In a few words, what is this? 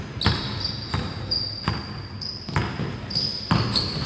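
basketball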